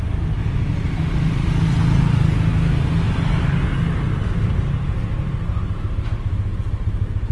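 A steady low engine rumble of motor vehicles on the road, swelling a little about two to four seconds in as traffic passes.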